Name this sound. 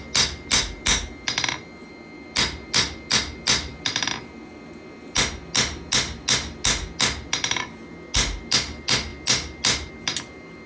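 hammer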